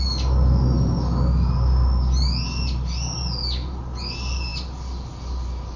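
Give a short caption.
Helicopter's steady low drone.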